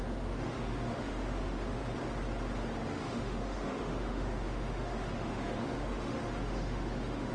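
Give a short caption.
DB Cargo Class 60 diesel locomotive with its eight-cylinder Mirrlees engine running with a steady low drone as it hauls a train of covered steel wagons, over the rumble of wheels on rail. A few faint, brief high squeaks come and go.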